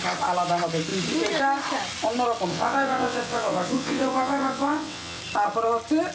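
A spatula stirring and scraping sliced onions frying in a red spice masala in a non-stick pan, with a sizzle under repeated scraping strokes that carry a pitched note.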